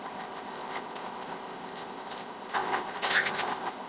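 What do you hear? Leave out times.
Irregular light clicks, taps and rustles of small packaged goods and plastic packets being picked up, sorted and set down on a glass shop counter.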